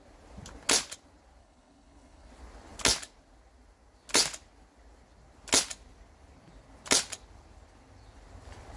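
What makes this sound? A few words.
air rifle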